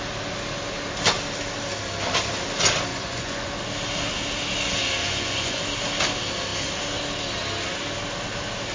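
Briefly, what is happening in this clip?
Diesel engines of railway track-maintenance machines running steadily.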